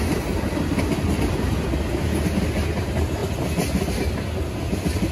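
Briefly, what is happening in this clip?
Freight train cars rolling past, with steady rolling noise and steel wheels clicking over the rail joints.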